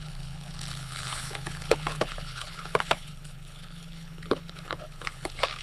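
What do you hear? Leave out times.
Car tyre rolling over and crushing plastic egg cartons, a long run of crackling and crunching over a low steady hum.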